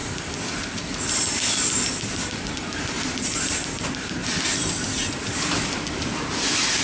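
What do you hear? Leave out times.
Long freight train's wagons rolling past on steel wheels, with a steady rumbling clatter and rapid ticking from the wheels on the rails.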